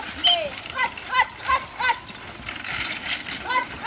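Short, high-pitched shouted voice calls, a driver's or groom's commands urging a carriage pony on through the obstacle. They come in quick runs, in the first two seconds and again near the end.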